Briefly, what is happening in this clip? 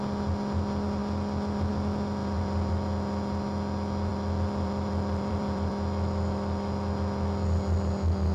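Align T-Rex 550 radio-controlled helicopter heard from its own onboard camera in flight.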